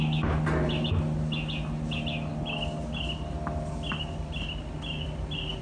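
A bird repeating one short chirp over and over, about twice a second, over a steady low hum. About half a second in come two sharp knocks, well under a second apart, the loudest sounds here.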